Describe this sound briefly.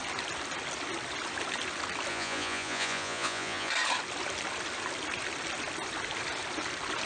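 Shallow mountain stream running over rocks, a steady rush of water. Two brief knocks sound over it.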